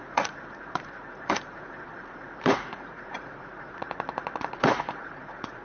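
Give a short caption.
Rifle shots in a night combat exercise, fired singly at irregular intervals.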